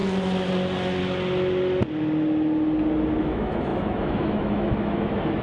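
Ferrari 488 GTE race car's 3.9-litre twin-turbo V8 running on track. Its engine note drops in pitch at the start, then holds steady. A sharp click about one and a half seconds in is followed by another steady engine note at a different pitch.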